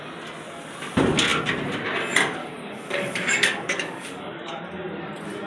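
Indistinct voices in a room, with a sudden louder burst about a second in and several sharp clicks and knocks.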